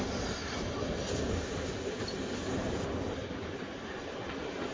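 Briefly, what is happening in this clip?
Steam-hauled heritage passenger train running steadily, wheels clicking over the rail joints.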